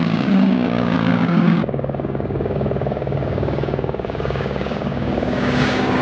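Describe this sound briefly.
Rally car engines revving hard on a tarmac stage, their pitch rising and falling through gear changes as several cars pass in turn, with sudden cuts between them.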